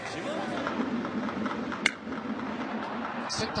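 Ballpark crowd noise, cut by one sharp crack of a wooden bat hitting a pitched baseball about two seconds in.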